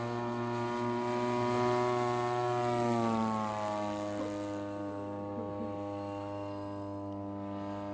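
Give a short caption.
Engine and propeller of a radio-controlled Curtiss Jenny biplane model droning steadily in flight.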